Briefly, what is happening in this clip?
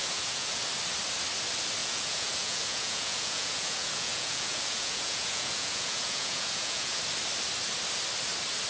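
Waterfall rushing: a steady, even hiss of falling water.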